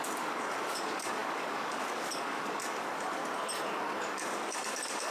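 Australian pedestrian crossing signal ticking over steady street traffic noise: slow locator ticks about once a second, then a rapid run of ticks near the end as the walk signal comes on.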